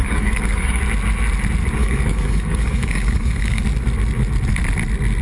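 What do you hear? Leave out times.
Steady low rumble of wind and road noise on a bicycle-mounted camera while riding.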